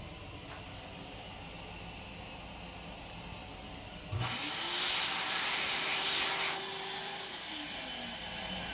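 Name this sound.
hand dryer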